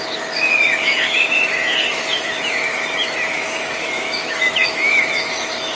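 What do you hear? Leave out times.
Dawn chorus of many songbirds singing at once at a distance: a dense, unbroken tangle of short chirps and quick whistled sweeps.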